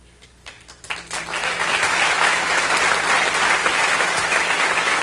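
Audience applauding: a few scattered claps about a second in, quickly building into steady applause.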